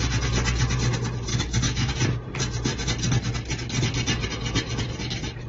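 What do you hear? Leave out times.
Rapid, faint scratching and rubbing on a small paper scratch-off card as its coating is scraped away.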